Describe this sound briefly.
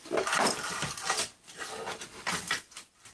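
A boombox being taken apart by hand: irregular clicks, knocks and rattles of its parts being handled and pried apart, with a few longer scraping stretches.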